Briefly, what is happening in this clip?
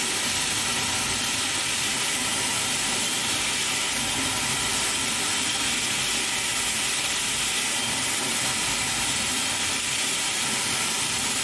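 JDM5Z five-axis dental CAD/CAM milling machine at work, its high-speed spindle and bur cutting crowns from a white dental disc with a steady hiss.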